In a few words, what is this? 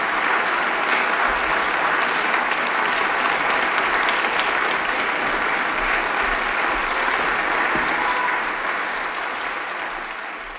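applause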